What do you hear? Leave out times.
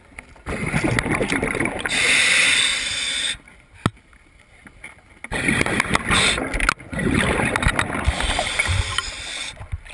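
A scuba diver breathing through a regulator underwater.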